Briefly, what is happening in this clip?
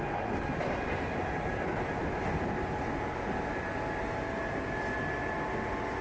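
Onboard running sound of a Kintetsu 2610-series electric train, recorded inside motor car Mo 2668. The motor and gear whine rises slowly in pitch as the train gains speed, over steady running noise with occasional wheel clacks.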